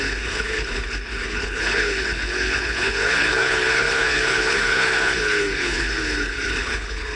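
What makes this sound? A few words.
race car engine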